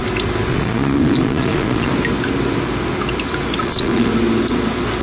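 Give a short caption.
Water dripping and splashing in a plastic bucket as a hand moves among the drip irrigation tubing lying in it, with small scattered drips over a steady hum.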